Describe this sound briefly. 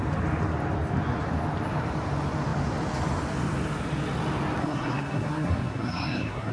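Steady rumble of road traffic, car engines and tyres passing close by on a city bridge road.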